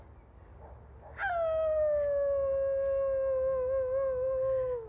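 A person imitating a wolf howl: one long howl that starts sharply about one and a half seconds in, is held while slowly falling in pitch, then wavers and drops away near the end.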